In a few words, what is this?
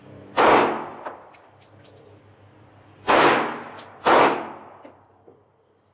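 pistol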